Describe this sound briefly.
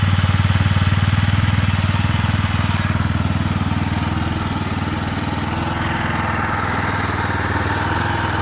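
Minsk X250's air-cooled single-cylinder engine idling steadily. At nearly 700 km of break-in it runs smoother and freer, with a nicer sound.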